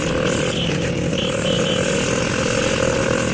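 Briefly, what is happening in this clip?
Motor scooter's engine running steadily while riding along a street, with road noise.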